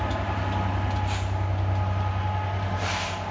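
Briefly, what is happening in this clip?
Class 67 diesel locomotive's two-stroke V12 engine running with a steady low drone as it propels a loco-hauled passenger train past, growing louder as it nears.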